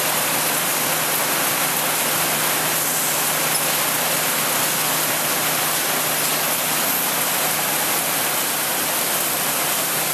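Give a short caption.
ECH Will paper sheeter running: a steady rush of noise from the paper web travelling over the rollers at speed, with a low steady machine hum underneath.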